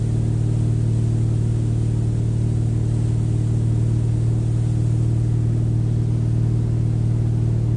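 Tow boat's engine running steadily at wake-surfing speed: a constant low drone that holds one pitch, with no change in speed.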